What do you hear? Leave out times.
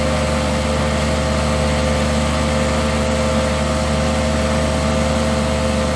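Hoover Decade 80 upright vacuum cleaner running steadily at normal speed: a steady motor-and-fan whine that wavers slightly in pitch over a low hum. It carries a vibration that the owner thinks comes from brushroll bearings worn by carpet freshener powder.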